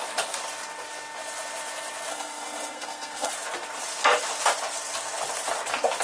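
Abrasive pad rubbed back and forth by hand over a car door's painted panel: a soft, steady scratchy scuffing. Two sharp knocks a little over three and a half seconds in are the loudest sounds.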